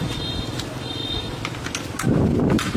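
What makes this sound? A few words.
electric motor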